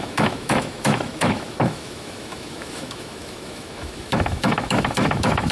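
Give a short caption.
Sharp metal-on-metal taps of a hand tool working bent staples out of a sheet of OSB. Three taps.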